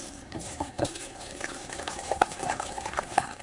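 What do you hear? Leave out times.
Utensil stirring a thick ricotta cheese, egg and parsley mixture in a glass mixing bowl.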